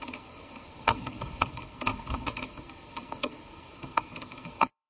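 Irregular sharp clicks and light knocks, a few a second, over a low rumble, from a GoPro wedged in a styrofoam block creaking and knocking in its mount as it hangs from helium balloons. The sound cuts off suddenly near the end.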